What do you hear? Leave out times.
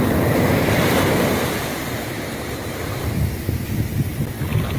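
Small surf waves breaking and washing up a sandy beach.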